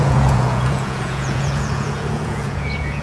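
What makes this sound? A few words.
car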